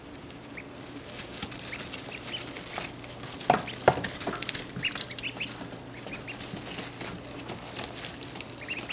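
Ducklings giving soft, scattered peeps while shuffling in loose wood shavings, with scratchy rustling and two sharper clicks about four seconds in. A faint steady low hum runs underneath.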